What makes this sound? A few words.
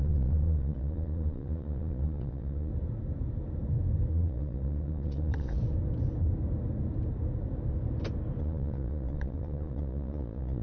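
car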